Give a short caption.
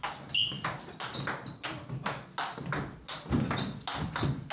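A long table tennis rally.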